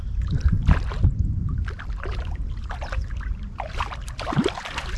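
Water splashing and sloshing around people wading waist-deep as a small fish is pulled up out of the water, louder about four seconds in, over a low rumble of wind on the microphone.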